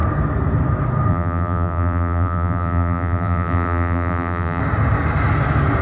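Steady low outdoor rumble of distant background noise, with a faint, very high-pitched pulsing trill that goes in stretches of one to two seconds and breaks off briefly about two and four seconds in.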